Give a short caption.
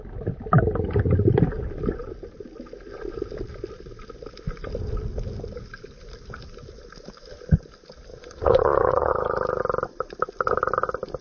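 Water gurgling and sloshing.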